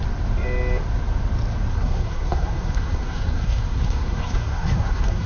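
Steady low rumble and hiss from a trail camera's microphone at night, with faint scattered clicks and a brief faint tone just under a second in.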